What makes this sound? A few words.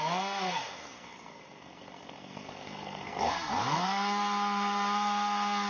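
chainsaw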